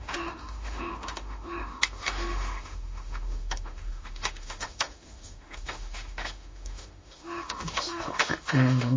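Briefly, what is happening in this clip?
Galvanised chicken wire netting clicking and rattling in irregular small ticks as it is squeezed and folded by hand around a plastic bottle.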